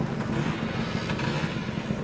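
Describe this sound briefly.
Several motor scooter engines, Vespas and Lambrettas, running together in a steady mixed hum, with no single event standing out.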